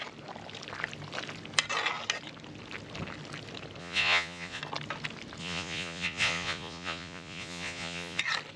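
Pot of Jamaican stew chicken sizzling as it is stirred, with a spoon scraping and knocking against the pot about every two seconds.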